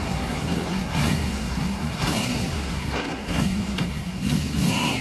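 Yamaha FZ400 (Fazer 400) inline-four motorcycle engine, fitted with a Leo Vince L SBK aftermarket muffler, idling while the throttle is blipped repeatedly, the revs rising and falling about once a second.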